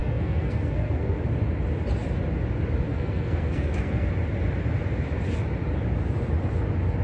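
Steady low rumble of wind buffeting a handheld phone's microphone outdoors, with a few faint ticks.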